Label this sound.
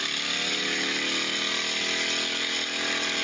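car engine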